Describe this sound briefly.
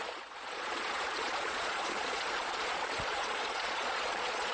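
Pool bubblers splashing water.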